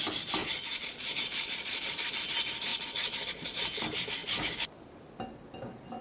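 Hand wire brush scrubbing the turbo flange face of a cast-iron exhaust manifold in quick, even strokes. It stops abruptly about five seconds in, followed by a few light metal clinks as the turbocharger is set against the flange studs.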